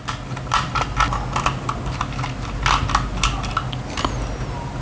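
Screwdriver unscrewing the small screws of a plastic DIN-rail RC snubber module's case: irregular sharp clicks and ticks of the driver tip and plastic housing.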